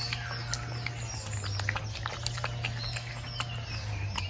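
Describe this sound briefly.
Puppy lapping milk from a coconut-shell bowl: a steady run of small, irregular tongue clicks, with birds chirping in the background.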